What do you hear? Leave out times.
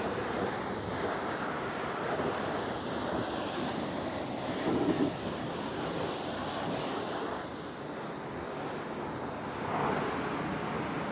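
High-pressure car wash wand spraying a jet of water over a car body, a continuous hiss and splatter of water on the paint and the wet floor that rises and falls a little as the jet is swept around.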